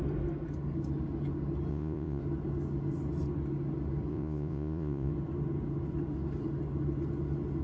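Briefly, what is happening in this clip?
Cabin noise inside a Boeing 737-900ER taxiing on the ground: its CFM56-7B engines at idle give a steady low rumble and hum.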